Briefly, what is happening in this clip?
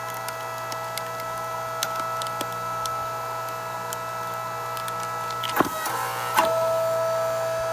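Hydraulic log splitter running with a steady motor hum while its ram drives logs onto the wedge, and the wood cracks and splinters apart.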